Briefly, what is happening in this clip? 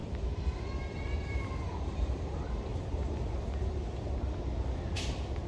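Large store's interior ambience: a steady low rumble and hum heard from a walking handheld camera.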